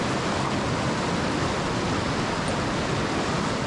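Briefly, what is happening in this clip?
A fast, shallow mountain stream rushing over stones: a steady, even rush of water.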